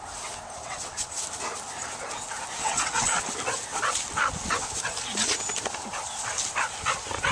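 Dogs giving short, repeated yelps and whines as they run and play, the calls coming more often and louder from about two and a half seconds in.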